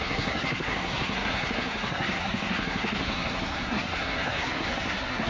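A fishing boat's engine running steadily while under way, with a fast, even chugging, and a hiss of wind and water over it.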